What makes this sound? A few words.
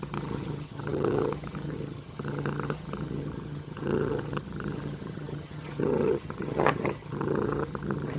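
cat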